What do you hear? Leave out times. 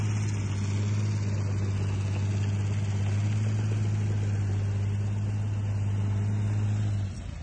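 Bulldozer's diesel engine running hard and steady.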